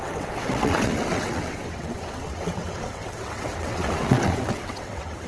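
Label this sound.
waves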